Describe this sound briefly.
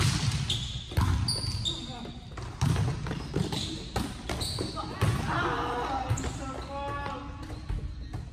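Volleyball play on an indoor court: repeated sharp hits on the ball and the ball thudding on the floor, with short high squeaks from shoes on the court and players' voices calling out between hits.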